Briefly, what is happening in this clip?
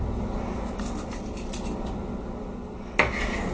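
Squeeze-handle metal cookie scoop scraping dough in a stainless steel mixing bowl, with clicks and knocks from its spring lever and from metal tapping the bowl.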